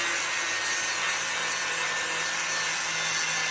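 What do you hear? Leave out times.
Electric angle grinder with an abrasive disc grinding along a metal strip: a loud, steady grinding hiss over the motor's hum.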